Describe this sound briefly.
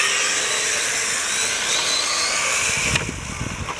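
Several radio-controlled on-road race cars running laps, their motors making a high-pitched whine that rises and falls in pitch as the cars speed past and brake for the turns.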